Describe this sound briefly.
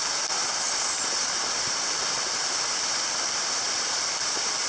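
Steady, high-pitched outdoor hiss.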